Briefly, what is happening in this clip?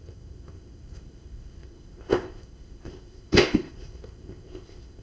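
Scattered clicks, taps and knocks of plastic body panels and fasteners on a KTM Duke 390 being handled as its side panel is taken off, with a few louder knocks among them.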